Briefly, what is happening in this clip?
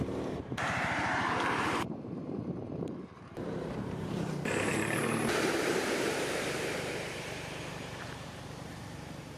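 Small motor scooter engine running while riding, with wind and road noise. The sound changes abruptly several times along the way, as at cuts between shots.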